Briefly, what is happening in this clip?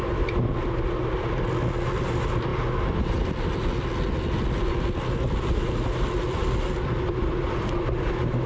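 Steady rush of wind and tyre noise from a road bike at racing speed, heard through a bike-mounted GoPro, with a few faint clicks.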